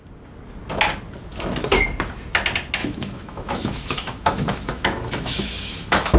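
A door opening and someone moving about a room: a run of clicks and knocks with a few small clinks, a short hiss, then a heavy thump near the end.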